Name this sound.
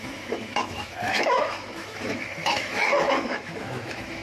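spatula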